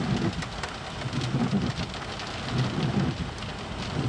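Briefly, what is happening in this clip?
Steady heavy rain falling on wet, flooded pavement.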